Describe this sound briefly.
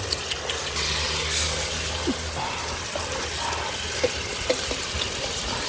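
Wooden spoon ladling cooked fish and green peppers out of a pot of broth, the liquid sloshing and dripping, with a few sharp clicks of spoon against pot and metal plate.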